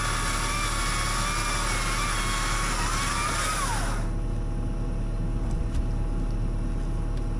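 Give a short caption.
Engine of a working machine running steadily, with a whining tone that wavers up and down in pitch.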